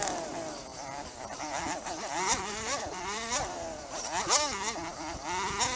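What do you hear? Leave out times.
Dirt bike engine ridden over a rough track.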